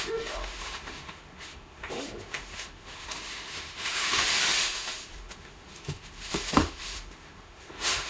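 Rustling of a black drawstring helmet bag and clear plastic wrap as a full-size football helmet is slid out and handled, with a few sharp knocks about three-quarters of the way through.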